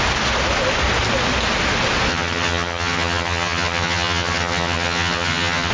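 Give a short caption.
Steady rain falling, with scattered ticks of single drops.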